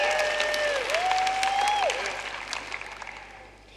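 Audience applause with scattered claps and a couple of drawn-out calls from the crowd, dying away over about three seconds.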